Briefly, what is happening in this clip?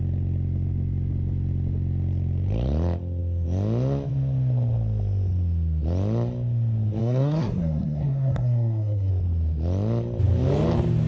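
2020 Ford Mustang's 2.3-litre turbocharged four-cylinder engine running through a full turboback exhaust.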